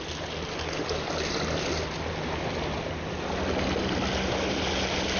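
Sea waves washing against rocky shore, a steady hiss of surf that grows a little louder toward the end.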